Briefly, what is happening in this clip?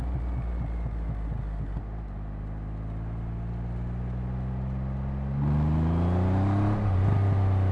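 Triumph Rocket 3's 2,458 cc inline-three engine and exhaust under way, running steadily at cruising revs.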